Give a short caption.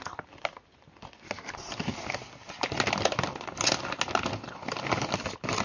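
A person crunching and chewing Popworks popcorn crisps close to the microphone.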